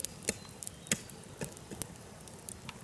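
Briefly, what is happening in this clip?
Steady rush of a small stream, with the sharp pops and cracks of a wood fire burning.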